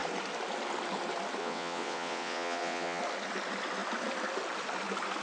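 Shallow stream flowing fast over and between moss-covered boulders: a steady, even rush of water.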